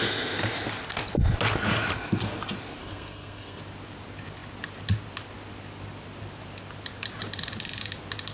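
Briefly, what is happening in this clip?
Paper handling on a spiral-bound planner: pages and sticker sheets rustling and scraping in short bursts, with light clicks in between, as the planner is turned round and stickers are worked on. A faint steady hum sits under it.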